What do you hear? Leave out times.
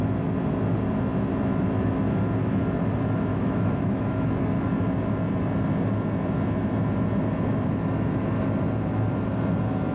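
Steady cabin noise inside an Airbus A330 airliner in its climb: a constant low drone of engines and airflow, with a few steady engine tones on top.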